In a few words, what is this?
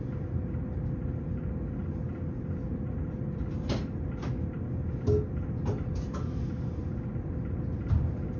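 room tone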